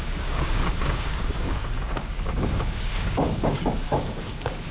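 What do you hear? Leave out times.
Suzuki Jimny's engine running at low revs off-road.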